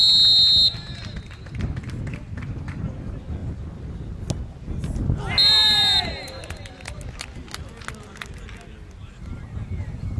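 A referee's whistle blows once, a steady shrill tone lasting about a second, signalling the penalty kick. About five seconds later comes the thud of the ball being struck, then a second short whistle blast over shouting voices, followed by scattered claps.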